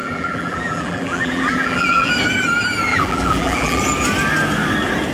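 An Arrow suspended roller coaster train rumbling past along its steel track. It swells to its loudest in the middle, with high wavering, gliding whine-like tones over the rumble.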